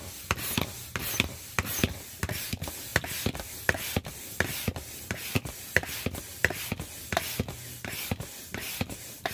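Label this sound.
air pump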